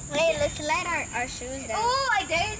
Wilshire Park, Gainesville, GA USA - The Playground
Children playing at a city park playground. Some cars occasionally drifting past.
7 August, 19:50